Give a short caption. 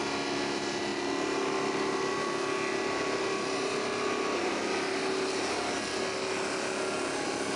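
Electric-motor-driven sawdust making machine running steadily, its cutters grinding wood logs into sawdust. A dense, even grinding noise with a steady hum and whine running through it.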